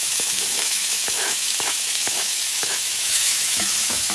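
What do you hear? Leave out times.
Diced chayote, onion and bell peppers sizzling in hot olive oil in a cast iron skillet, a steady frying hiss, with a wooden spoon knocking and scraping against the pan as the vegetables are stirred.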